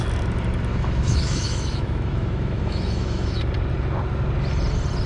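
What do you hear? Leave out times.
Steady low rumble of open water around a small kayak.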